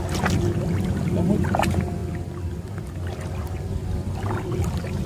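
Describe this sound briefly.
Shallow muddy water splashing and sloshing as hands grope through it and legs wade, with a few sharper splashes.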